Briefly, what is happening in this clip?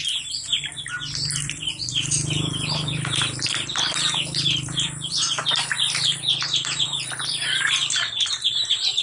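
Domestic ducks dabbling in shallow muddy water make many short splashes and bill clicks. Small birds chirp steadily behind them.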